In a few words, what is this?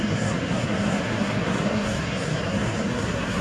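jet airliner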